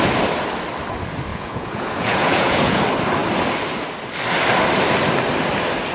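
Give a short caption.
Small waves breaking and washing up over a pebble beach.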